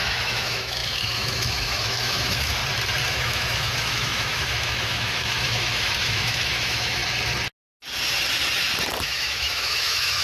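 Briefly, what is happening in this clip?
Electric model train running along its track: a steady rolling noise of small wheels on rails.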